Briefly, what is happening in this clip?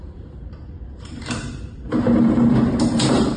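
Metal knocks and clatter from a caster wheel being fitted onto a steel cart base.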